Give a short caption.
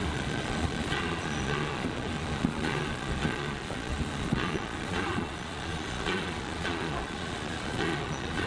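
A train running slowly on the track.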